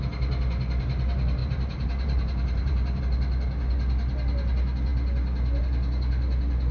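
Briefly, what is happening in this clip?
A small tanker ship's diesel machinery running steadily: a loud, even low drone with a thin steady whine above it.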